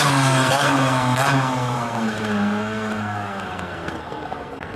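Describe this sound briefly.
Beta Ark scooter's Minarelli two-stroke, tuned with a 70cc Testarossa cylinder and Malossi exhaust, screaming at high revs, its pitch dropping as it passes and fades down the road.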